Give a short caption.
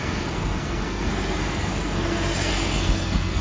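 Road traffic from a slow convoy of heavy trucks and escort vehicles: a steady low engine rumble.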